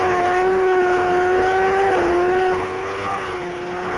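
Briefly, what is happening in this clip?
Motorcycle engine held at high revs during a burnout, the rear tyre spinning against the road.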